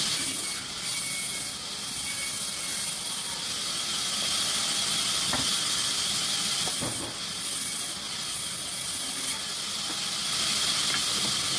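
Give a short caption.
Sawmill machinery running with a steady, loud hiss, with a few faint clicks and knocks.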